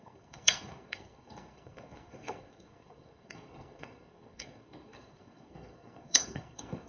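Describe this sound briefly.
Close-up eating sounds: fried chicken being picked apart by hand and chewed.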